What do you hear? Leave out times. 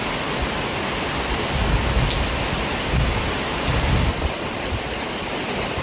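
Steady rain falling on trees and plants, an even hiss, with a few short low rumbles coming and going.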